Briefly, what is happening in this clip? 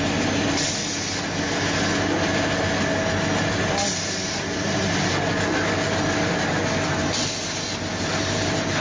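Automatic band saw toilet-paper log cutting machine running with a steady mechanical hum that holds several steady tones.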